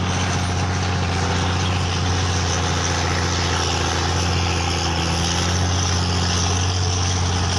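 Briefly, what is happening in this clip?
Oliver 1855 turbo diesel tractor's six-cylinder engine running steadily at a constant speed, as when pulling a moldboard plow.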